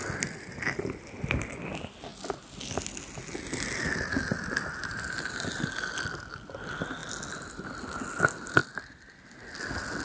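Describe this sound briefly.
Fingers massaging cream into the silicone ears of a 3Dio FS XLR binaural microphone: close, wet rubbing and squishing with many small crackles and clicks.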